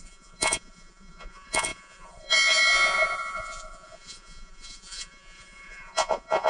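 A knife knocks against a stainless steel bowl, which rings and fades over about a second and a half, with a few sharp knife clicks on the metal near the start and again near the end. A cat meows once, about four and a half seconds in.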